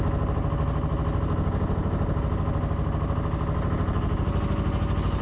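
Sailboat's inboard diesel engine running steadily while the boat motors along, with an even pulse.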